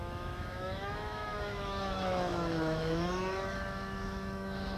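The engine of a Phoenix Edge 540 RC aerobatic plane, fitted with a can muffler, running in flight overhead. It gets louder toward the middle, and its pitch dips briefly about three seconds in and comes back up.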